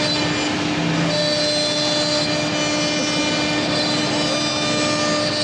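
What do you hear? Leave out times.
Five-head CNC mortising machine running, its spindles giving a steady whine.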